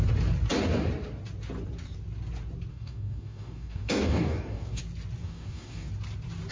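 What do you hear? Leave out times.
Handgun shots at an indoor shooting range: five sharp reports, each with a ringing echo.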